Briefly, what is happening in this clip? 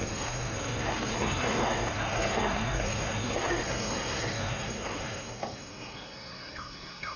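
Tropical rainforest ambience.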